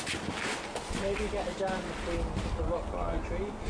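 People talking in a group, the words indistinct, with a low rumble underneath in the second half.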